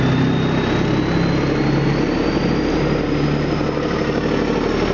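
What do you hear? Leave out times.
British Rail Class 14 diesel-hydraulic locomotive D9531, its Paxman Ventura V6 diesel running.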